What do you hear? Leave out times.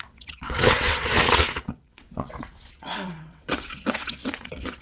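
A person slurping cold buckwheat noodles (naengmyeon) from icy broth and chewing them wetly. Several loud slurps.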